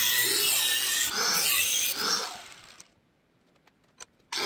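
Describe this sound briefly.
Handheld angle grinder cutting and grinding the threaded steel legs of U-bolts held in a vise.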